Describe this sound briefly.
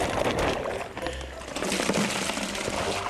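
Maple sap being poured from a plastic sap-collection bag into a plastic bucket: a steady stream of liquid splashing into the pail.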